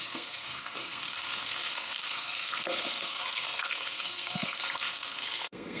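Cauliflower florets deep-frying in hot oil, a steady sizzle with a few light clicks around the middle. The sound cuts off just before the end.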